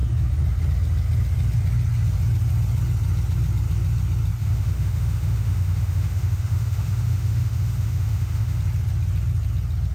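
Turbo SN95 Mustang engine idling with its Chevy Volt electric radiator fans running at operating temperature, a steady rush of air over a low rumble.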